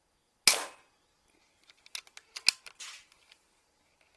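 A single shot from a PCP air rifle about 0.5 s in: a sharp crack that dies away quickly. About a second later comes a short scatter of lighter clicks and knocks.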